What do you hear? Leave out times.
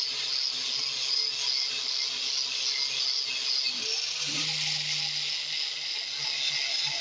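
Angle grinder running with an abrasive disc, grinding rust off a steel sickle blade: a steady high whine over a loud grinding hiss.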